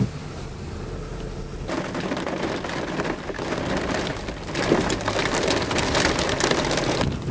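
Heavy thunderstorm rain, a dense hiss of drops. It comes in suddenly about one and a half seconds in and grows louder in the second half.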